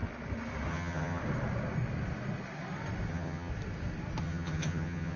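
Steady outdoor street-food-market ambience: a low rumble of background noise, with a few faint clicks near the end.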